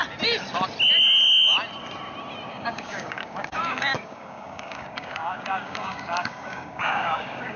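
Referee's whistle: one short, steady, high blast about half a second in, stopping play, which a spectator had just called offside. Distant players' shouts around it.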